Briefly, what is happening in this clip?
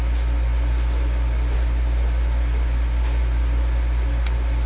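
Steady low hum with an even hiss over it, unchanging throughout, with a few faint ticks.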